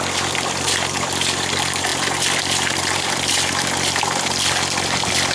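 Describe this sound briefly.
Water trickling and splashing in small irregular drips and plops, over a steady low hum.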